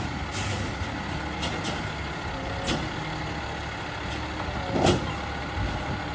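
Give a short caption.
Garbage truck with a Pac-Tech Bandit automated side-loader arm working a trash cart: the diesel engine runs under a steady hydraulic whine while the arm grabs, lifts, dumps and lowers the cart.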